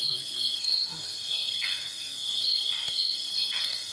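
Crickets trilling in the dark, a high insect trill that comes in repeated stretches of about a second each, over a faint low background murmur.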